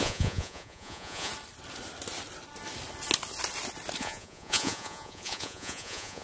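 Footsteps crunching through dry leaves and twigs. Past the middle, a metal detector gives a couple of short buzzing tones.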